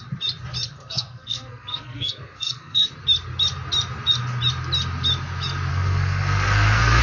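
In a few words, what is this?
duckling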